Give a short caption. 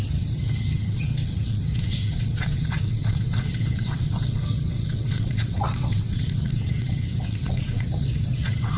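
Birds chirping now and then over a steady low hum, with scattered faint ticks.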